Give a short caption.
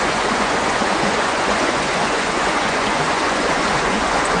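Flowing river water rushing steadily, recorded close to the water, so it sounds like a dense, even hiss, much like white noise.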